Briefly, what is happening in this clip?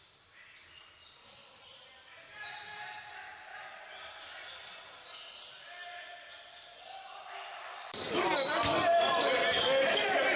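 Game sound from a basketball arena: a ball bouncing on the hardwood and voices echoing in the large hall.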